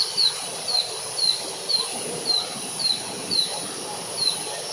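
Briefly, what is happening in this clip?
A bird calling.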